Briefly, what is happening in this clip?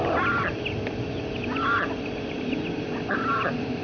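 Ducks and chickens calling.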